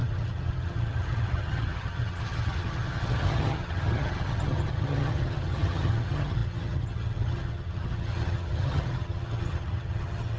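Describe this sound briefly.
Diesel-electric freight locomotives, led by an EMD SD80MAC with its 20-cylinder engine, running as the train approaches and rolls past close by, a steady low engine rumble over rail and wheel noise.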